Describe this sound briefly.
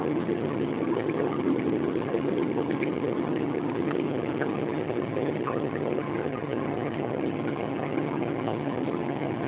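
Aquarium aeration bubbling steadily, a constant wash of water noise with small bubble ticks, over a steady low hum from the tank's pump.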